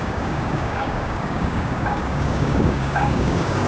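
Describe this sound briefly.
Street traffic noise.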